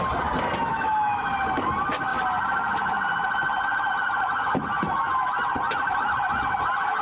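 Several police car sirens sounding together: a fast steady warble with slower wails gliding up and down over it, and a few short sharp knocks.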